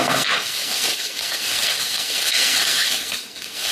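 Bubble-wrap packaging crinkling and rustling as it is handled and opened, an uneven crackling that comes and goes.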